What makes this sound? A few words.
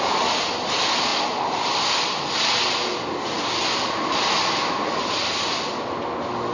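window wiping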